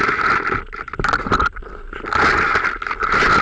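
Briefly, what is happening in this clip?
Handling noise from a handheld camera being carried.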